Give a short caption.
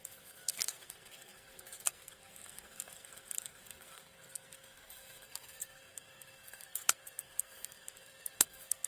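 Metal spoon stirring and scraping a wet diced-potato mixture in a stainless steel mixing bowl, giving a run of light clicks and scrapes.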